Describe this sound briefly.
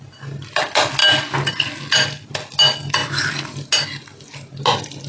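A steel spoon clinking and scraping against a glass bowl and a plate as thick curd is scooped off the plate into the bowl. It makes an irregular string of sharp clinks, each with a short ring.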